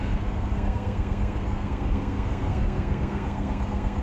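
Steady mechanical hum with a constant low drone.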